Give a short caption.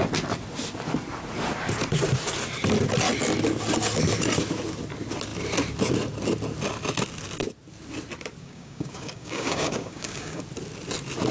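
Ordinary household scissors forcing a hole into the corner of a cardboard box: irregular snips, scraping and crinkling of cardboard.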